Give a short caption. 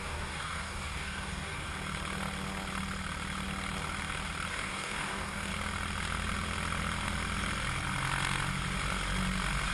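Cessna 150's Continental O-200 four-cylinder engine and propeller running at low taxi power.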